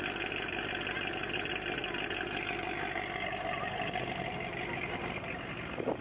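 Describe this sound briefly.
Corvette Z06's V8 idling steadily through its twin exhaust tips.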